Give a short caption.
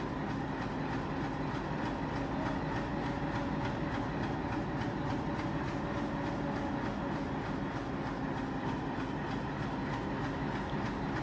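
ALCO DL560C V16 four-stroke diesel engine of a WDG3A locomotive idling with a steady hum.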